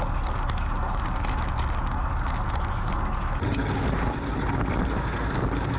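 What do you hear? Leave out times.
Water jets spraying and splashing inside a running dishwasher, heard from within the tub: a loud, steady wash of water noise with a strong low rumble.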